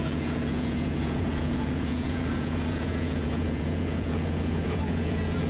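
Intercity coach's engine droning steadily at cruising speed, mixed with tyre and road noise, heard inside the cab.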